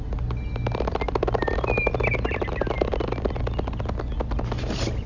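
Rapid run of small clicks, about twenty a second for some four seconds, from the plastic gears and belt of a miniature handmade winch being handled, over a steady low hum.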